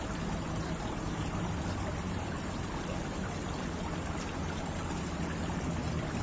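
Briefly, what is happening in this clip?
Tiered stone garden fountain, water trickling steadily down its stacked bowls.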